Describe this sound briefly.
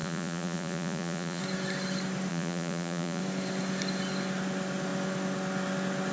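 A steady low hum made of a few even tones, unchanging throughout, with a few faint short high chirps and a couple of light clicks over it.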